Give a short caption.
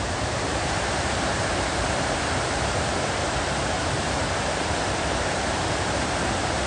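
The Liri river's great waterfall: a steady rush of water pouring over the falls.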